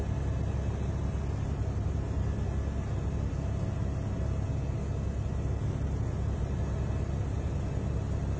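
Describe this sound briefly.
Aircraft engine running steadily in flight, a constant low drone with faint higher tones that come and go.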